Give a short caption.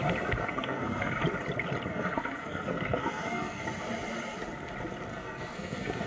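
Scuba diver's regulator breathing heard underwater.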